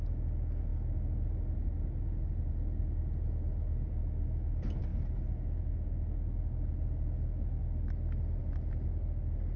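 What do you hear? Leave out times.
Heavy truck on the road: a steady low drone of engine and road noise.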